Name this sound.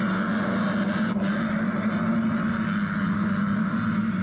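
motorcycle engine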